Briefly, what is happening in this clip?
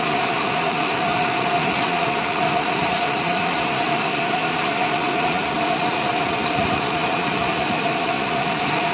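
Diesel railcar idling at a station platform: a steady hum with one held tone.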